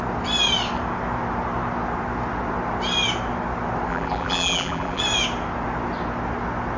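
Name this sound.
bird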